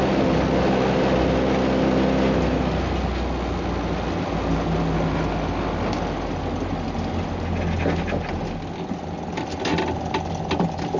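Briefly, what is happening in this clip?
VW Golf Mk1's 1.8-litre 16-valve four-cylinder on twin Weber carburettors, heard inside the cabin while driving.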